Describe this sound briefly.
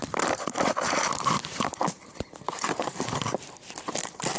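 Handling noise from a phone.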